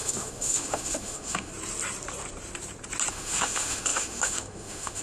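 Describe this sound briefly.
Hands handling a cardboard box and the plastic wrapping inside it: scattered taps, clicks and rustling.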